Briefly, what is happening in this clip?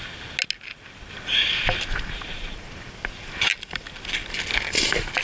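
Boots crunching and scraping on crusted, slushy ice and snow.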